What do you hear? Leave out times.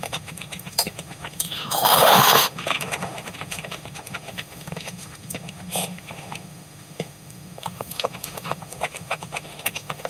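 Close-up eating sounds of spicy instant noodles: wet chewing with small clicks throughout, and two loud slurps of noodles.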